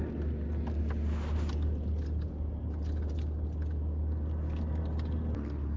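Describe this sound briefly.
An engine running steadily with a low drone.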